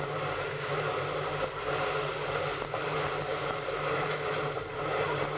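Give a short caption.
Train running along the track with a steady mechanical hum and rumble.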